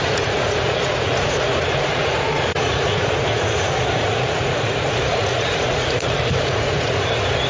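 Steady murmur of a ballpark crowd, with one sharp pop of a fastball into the catcher's mitt about six seconds in.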